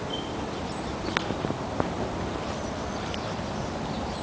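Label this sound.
birds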